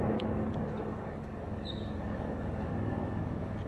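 Helicopter flying low overhead: steady rotor and engine noise, loudest at first and easing off as it moves away.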